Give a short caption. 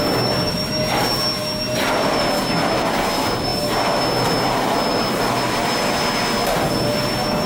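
A motor running with a steady high whine.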